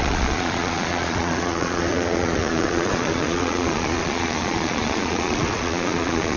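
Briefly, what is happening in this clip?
Rushing water of shallow rocky river rapids, a steady, even roar.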